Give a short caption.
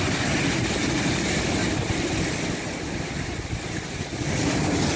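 Atlantic surf breaking and washing over a beach of rounded stones, swelling and ebbing with the waves.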